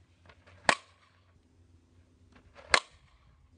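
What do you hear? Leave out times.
Softball bat striking pitched balls.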